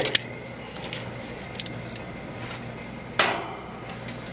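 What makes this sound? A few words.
reciprocating saw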